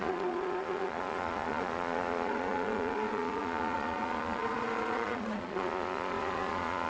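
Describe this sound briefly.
Holden Racing Team VL Commodore Group A race car's 5.0-litre Holden 304 V8, heard from inside the cockpit at racing speed: the engine note climbs with each gear and drops back on lifts and downshifts.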